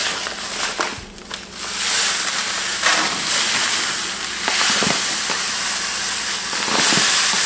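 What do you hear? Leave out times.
Fine stock salt pouring from a 50-pound bag into a plastic bucket: the bag rustles and crackles as it is tipped.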